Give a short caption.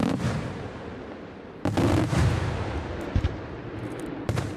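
Aerial firework shells bursting overhead: about fifteen sharp bangs at uneven intervals, some in quick pairs, each trailing off in a long rolling echo.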